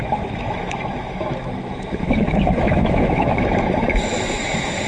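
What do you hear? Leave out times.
Scuba regulator breathing heard underwater: a short hiss of each inhalation and a loud gurgling rush of exhaled bubbles.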